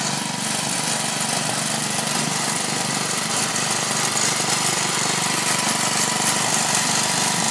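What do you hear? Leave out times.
Small go-kart engine running steadily as the kart drives laps on grass, an even drone with little change in pitch.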